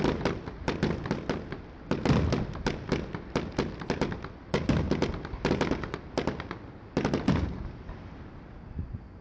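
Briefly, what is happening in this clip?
Aerial fireworks going off.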